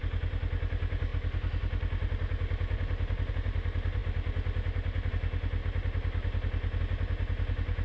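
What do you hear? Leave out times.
Sport motorcycle engine idling steadily with an even, rapid firing pulse.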